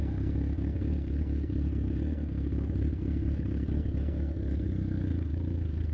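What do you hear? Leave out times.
Straight-piped sport bike exhaust running loud at low, steady revs.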